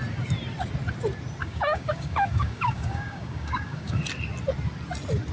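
Grey francolin giving soft, short chirping call notes, scattered and irregular, with a brief louder cluster about one and a half seconds in, over a low steady rumble.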